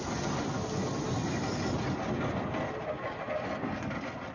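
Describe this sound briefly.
Peerless steam traction engine running, with loud steam hiss over a fast mechanical clatter.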